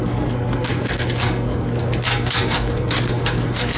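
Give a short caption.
5x5 speed cube being turned rapidly by hand: irregular runs of quick plastic clicks and clacks as the layers turn, with a faint steady hum underneath.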